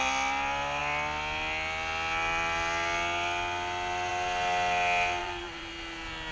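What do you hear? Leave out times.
Motorcycle engine heard from on the bike at racing speed.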